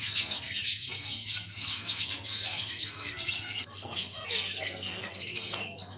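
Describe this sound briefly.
Caged lovebirds and finches chirping and chattering together, a dense steady chorus of many high chirps, with a faint low hum underneath.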